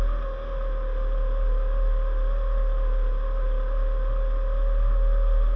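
Small racing outboard motor on a homemade hydroplane running at a steady speed, heard from on board: one held engine tone that barely changes pitch, over a heavy low rumble.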